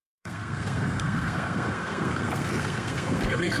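Wind rumbling on a handheld camera's microphone, with a thin steady high tone under it, starting after a brief silence at the very beginning. A man's voice starts near the end.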